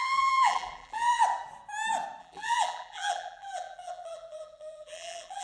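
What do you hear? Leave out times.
A woman's high-pitched wordless vocal cries.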